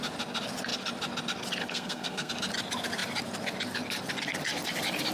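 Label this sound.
dog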